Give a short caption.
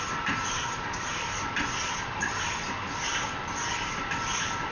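A Henckels stainless straight razor being stropped on a hanging strop.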